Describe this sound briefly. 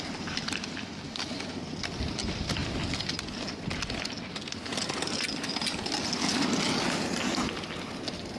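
Roller skis rolling over asphalt, with many irregular sharp clicks of pole tips and skis striking the road surface.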